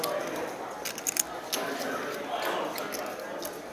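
Sharp little clicks of poker chips being handled and stacked, scattered over a low murmur of voices.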